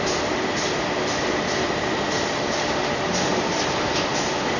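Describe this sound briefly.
Steady mechanical drone of chemical plant machinery, such as fans and pumps.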